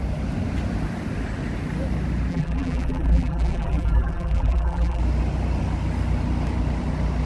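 Street traffic: a steady low engine rumble from vehicles on the road, swelling slightly toward the middle.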